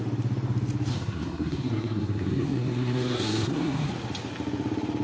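An engine idling steadily nearby, a low pulsing hum, with a short hiss about three seconds in.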